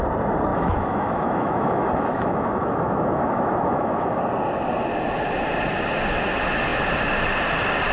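Steady rush of white water as Thudugala Ella waterfall pours over and down the rocks, running high after heavy rain. Near the end the sound turns brighter and more hissing.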